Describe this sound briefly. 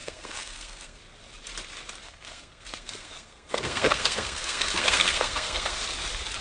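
Dry leaf litter crackling and rustling.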